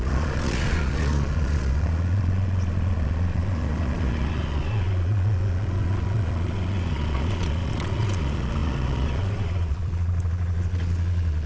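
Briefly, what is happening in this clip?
ATV engine running while being ridden through rough swampy ground, its pitch shifting with the throttle, with occasional knocks.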